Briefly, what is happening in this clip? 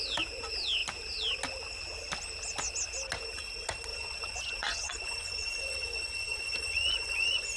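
Cleaver chopping a raw chicken on a wooden chopping block.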